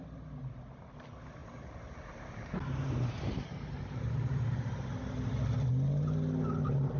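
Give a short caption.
Car engines revving and accelerating past one after another, their pitch rising and falling.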